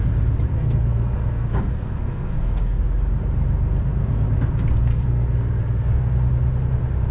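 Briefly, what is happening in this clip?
Steady low engine drone and road noise inside the cab of a heavy vehicle on the move, with scattered small clicks and rattles.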